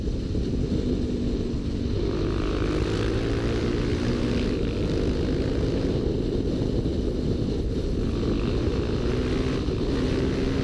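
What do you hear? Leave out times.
Single-cylinder four-stroke dirt-bike engine (a Suzuki DR-Z400SM or Yamaha WR450 ridden as a supermoto) revving up and down through the bends, under heavy wind rush on the microphone.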